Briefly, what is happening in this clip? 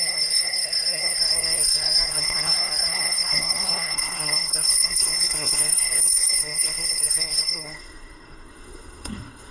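Newgate twin-bell mechanical alarm clock ringing, its hammer rattling rapidly against the bells.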